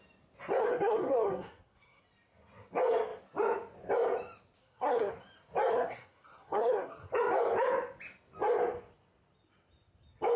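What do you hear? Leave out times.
Dogs barking in repeated short bouts.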